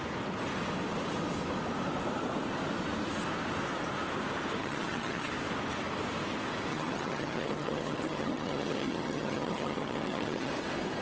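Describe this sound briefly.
Freight train cars rolling steadily past at close range: a continuous rumble and clatter of steel wheels on the rails.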